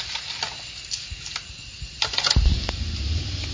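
Scattered light metallic clicks and taps of bolts and a hand tool going into a Kawasaki KLX 150's magneto cover, the strongest a little past halfway, with a low hum in the second half.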